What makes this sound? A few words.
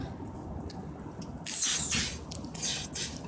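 mouth sound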